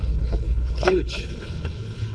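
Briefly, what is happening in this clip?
Steady low rumble of wind buffeting an action-camera microphone.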